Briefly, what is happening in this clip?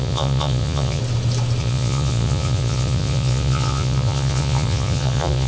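Thin taro cake batter being poured from a bowl into a metal cake pan, with a spatula guiding it and a few light scrapes and taps on the pan. A steady low hum runs underneath.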